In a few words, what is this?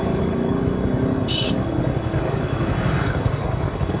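motorcycle engine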